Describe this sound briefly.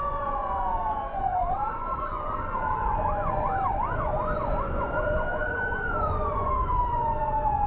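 Several emergency-vehicle sirens sounding at once over a low steady rumble.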